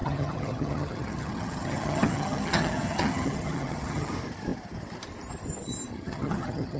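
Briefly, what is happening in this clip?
Side-loader garbage truck working a kerbside pickup: the diesel engine rises and falls in pitch as the hydraulic arm reaches out, lifts and empties a wheelie bin, with several short, sharp air-brake hisses.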